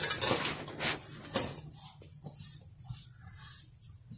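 A hand rubbing and tossing ragi (finger millet) flour in a stainless steel pot: soft, irregular rustling and scratching, busiest in the first second and a half. This is the flour being mixed while water is worked in a little at a time for puttu.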